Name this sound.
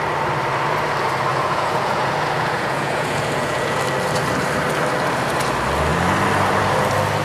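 diesel locomotive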